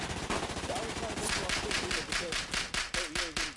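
Gunfire: a few single shots, then from about a second and a half in a rapid machine-gun-like burst of about seven shots a second that stops just before the end, with a voice underneath.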